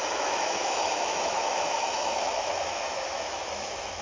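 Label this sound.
freight train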